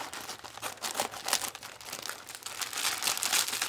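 Plastic mailing bag crinkling and tearing as it is opened by hand, a dense run of crackles that gets louder near the end.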